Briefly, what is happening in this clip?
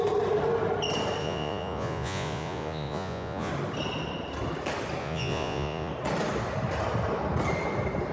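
Badminton play in a large, echoing hall: rackets striking the shuttlecock in repeated sharp hits, with short high squeaks of shoes on the court floor.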